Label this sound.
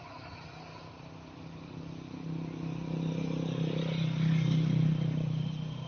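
engine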